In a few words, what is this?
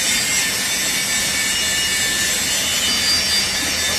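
TIG welding arc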